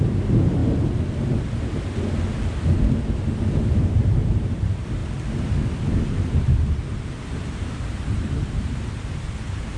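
Thunderstorm: low rolling thunder over steady rain, easing a little over the last few seconds.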